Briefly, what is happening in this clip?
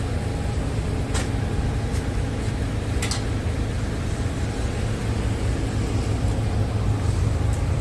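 Scania G450 tractor unit's diesel engine idling steadily, a low even rumble.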